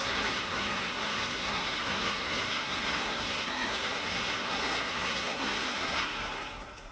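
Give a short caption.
Honda Civic D16Y7 engine being started.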